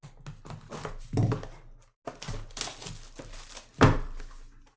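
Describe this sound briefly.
Cardboard trading-card hobby box being handled and opened: irregular thunks, scrapes and rustles.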